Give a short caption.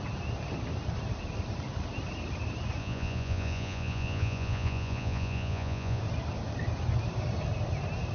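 A distant chorus of frogs calling together, heard as a steady high-pitched wavering peeping, over a low rumble.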